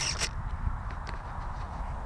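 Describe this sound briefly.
Onboard audio from an RC Floater Jet: a few handling clicks and knocks.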